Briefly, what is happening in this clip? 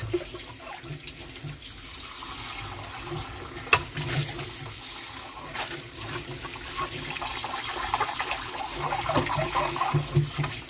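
Kitchen faucet running into a stainless steel sink as ceramic bowls are rinsed under the stream, the water splashing off the dishes.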